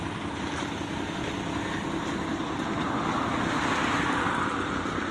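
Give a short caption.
Heavy diesel trucks running at a standstill, with road traffic noise.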